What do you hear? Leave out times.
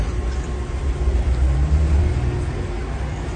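Low rumble of street traffic.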